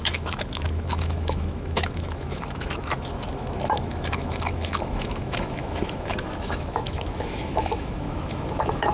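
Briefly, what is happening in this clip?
Australian Kelpie licking and chewing raw food from a glass dish.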